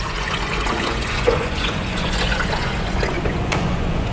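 Water pouring from a plastic jug into the water tank of a Gemilai CRM 3018 espresso machine, a steady trickling stream filling the reservoir. A single light click sounds near the end.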